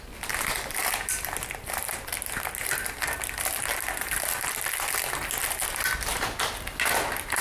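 Kodak T210 tripod's mobile phone holder being handled and fixed onto the tripod head: a rapid run of small clicks and scraping as it is worked into place and tightened.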